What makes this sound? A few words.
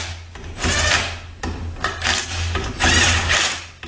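power driver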